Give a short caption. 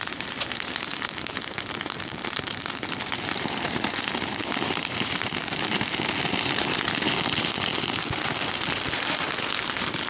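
Dry tinder and thin wood shavings crinkling and crackling with many small sharp snaps as a smouldering tinder bundle is handled and set into kindling.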